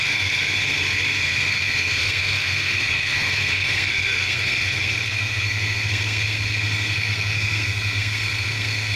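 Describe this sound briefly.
Polaris snowmobile engine running steadily under way along a packed snow trail, with its track and hiss of travel.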